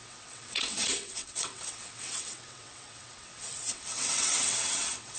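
A PVC-pipe tool clip being handled and fitted onto a lathe's round steel bed bar: two sharp clicks about a second in, then a scraping rub of plastic on steel near the end as the clip is pushed onto the bar.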